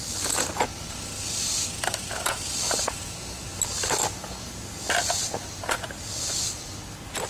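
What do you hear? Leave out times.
Steel-cased .308 cartridges being loaded by hand into a PTR-91 rifle magazine.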